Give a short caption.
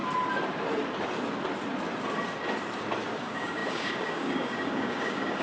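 Freight cars rolling past, wheels clicking over the rail joints with a thin steady wheel squeal.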